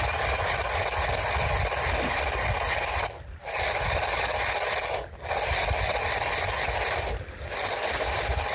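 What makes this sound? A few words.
fishing reel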